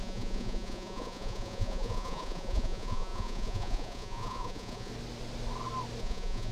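Eurasian cranes giving short calls that rise and fall in pitch, about one a second, over a steady low rumble.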